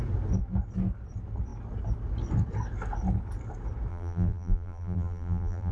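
Jeep Commander driving uphill on a gravel forest road, heard from inside the cabin: a steady low rumble of engine and tyres, broken by frequent irregular knocks and rattles from the rough surface.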